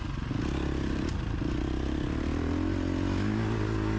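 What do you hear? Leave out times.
Dirt bike engine being ridden hard, its pitch rising and falling over and over with throttle and gear changes.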